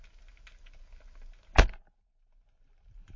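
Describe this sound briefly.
Underwater sound of the sea: a low steady hiss with faint scattered clicks.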